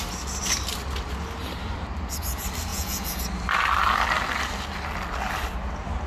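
Dry cat kibble poured from a plastic scoop onto a foam tray: a loud rush of pellets about three seconds in, lasting under a second. Before it come lighter scrapes and clicks as the tray is handled.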